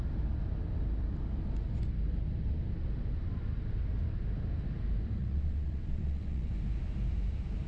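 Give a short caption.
Metre-gauge electric train of the Centovalli Railway running steadily, heard from inside the carriage: a continuous low rumble of wheels on the track.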